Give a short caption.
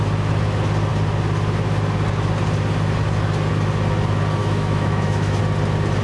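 Cummins ISC diesel engine of a 1998 New Flyer D40LF transit bus running at a steady pitch while under way, heard from inside the bus, with a steady whine above the low drone and road noise.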